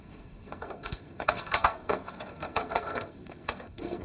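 Hand-held Torx T20 screwdriver backing screws out of the metal top of a dryer's control console. A faint, irregular run of clicks and scrapes begins about a second in.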